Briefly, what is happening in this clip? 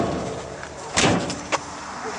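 Steel hood of a 1971 Plymouth Road Runner slammed shut.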